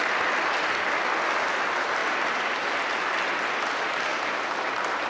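Congregation applauding steadily: a dense, even patter of many people clapping.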